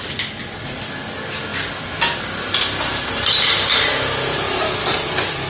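Scattered light metallic clinks and clicks, with a brief denser cluster of clinking about three and a half seconds in.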